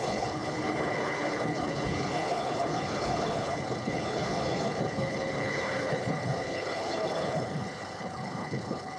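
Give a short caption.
Express train running through a level crossing.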